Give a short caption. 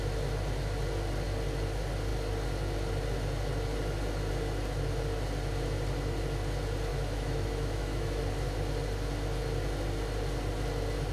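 Ship's engine room machinery running steadily: a loud, unchanging low drone with a constant hum and a thin high whine over it.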